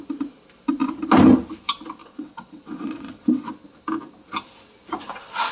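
Hands and a tool clicking and scraping at the locking clip of a coolant pipe connection as it is pried up, with one louder sharp knock about one and a half seconds in and a cluster of knocks near the end.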